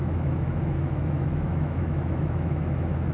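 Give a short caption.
Steady low drone inside the cabin of a Boeing 737-700 in flight, from its CFM56-7B turbofan engines and the air rushing past the fuselage.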